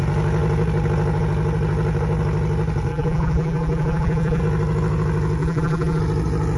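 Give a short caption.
2004 Yamaha 90 hp four-stroke outboard, on flushing water, cranked with a newly fitted starter relay. A few faint clicks.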